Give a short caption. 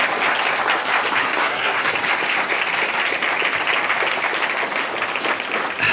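Audience applauding.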